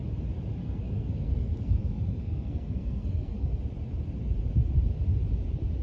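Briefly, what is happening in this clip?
Wind buffeting the microphone outdoors.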